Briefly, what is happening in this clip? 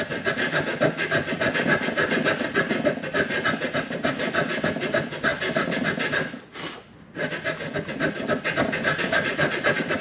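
Round file rasping quickly back and forth on the coped end of painted wooden trim, cleaning the cut back to the pencil line.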